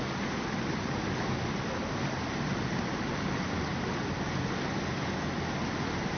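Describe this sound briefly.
Small waterfall pouring over rock ledges into a pool: a steady, loud rush of white water.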